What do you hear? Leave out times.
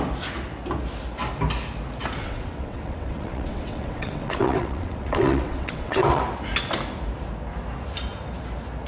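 Irregular metallic clunks, knocks and scrapes as a car's steel front crossmember and chassis-leg section is levered and shifted into position with a long pry bar.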